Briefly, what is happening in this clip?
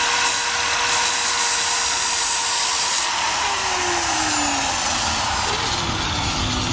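Electric angle grinder running at full speed against the steel of a pickaxe head, in short strokes.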